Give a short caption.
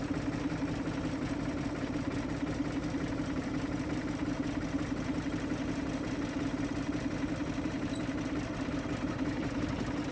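1985 Fiat Štore 504 tractor's diesel engine running steadily.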